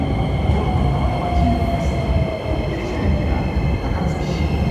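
Hankyu electric commuter train pulling into the platform and slowing, with a steady low rumble of wheels on rail and a motor whine falling in pitch. Several steady high-pitched squealing tones run over it as it brakes.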